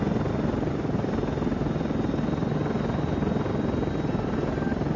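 Helicopter in flight: steady rotor and turbine noise with a fast, even rotor chop.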